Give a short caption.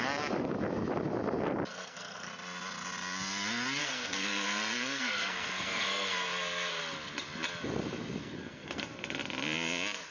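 Honda CR250's single-cylinder two-stroke engine revving hard under the rider, its pitch climbing and falling again and again between full-throttle stretches.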